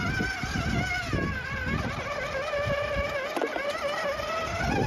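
Electric drive motor of a radio-controlled rock crawler whining as the truck creeps up a rock ledge, its pitch wavering up and down with the throttle, over low rumbling and scuffing.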